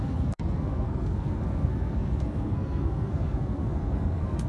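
Steady rumble of airliner cabin noise in flight, from the engines and the air rushing past. The sound drops out completely for an instant about half a second in.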